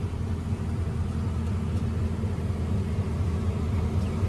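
Truck engine and road noise heard from inside the cab while driving along a highway: a steady low drone.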